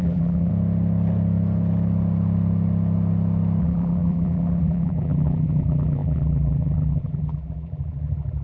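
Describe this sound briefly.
2017 Yamaha MT-07's parallel-twin engine running through a custom Akrapovic titanium exhaust with its dB killer out, under way.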